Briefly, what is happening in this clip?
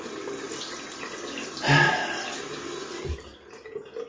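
Bathroom sink tap running steadily during a cold-water face rinse.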